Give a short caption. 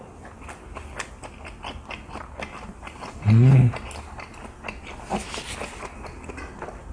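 A person chewing a mouthful of food close to the microphone, with many small wet mouth clicks and chopstick taps.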